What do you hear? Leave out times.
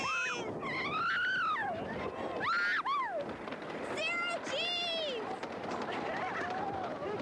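Roller coaster car rumbling and rattling along a wooden track at speed.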